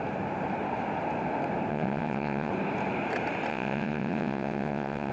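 Steady mechanical rumble with a low engine drone that swells twice, about two and four seconds in.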